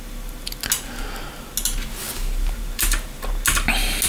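Computer keyboard keys tapped a handful of times at irregular intervals, as a number is typed into a field.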